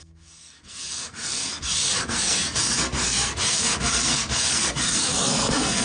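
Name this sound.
sanding block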